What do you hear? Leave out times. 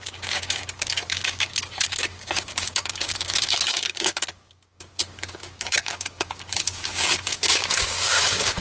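Foil trading-card wax pack torn open and its foil wrapper crinkled and crumpled by hand: a dense crackling rustle.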